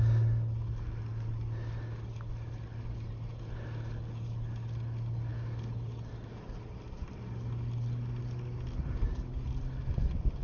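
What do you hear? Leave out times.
A steady low motor hum, swelling a little and easing off.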